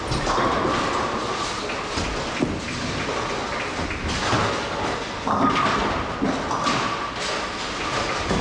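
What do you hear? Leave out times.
Bowling alley din: balls rolling down the lanes with a steady rumble, and pins clattering and heavy thuds from many lanes at once, repeated throughout.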